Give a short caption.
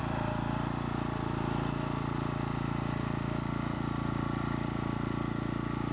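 Walk-behind tractor engine running steadily under load as the tractor drives a power barrow heavily loaded with wet composted manure.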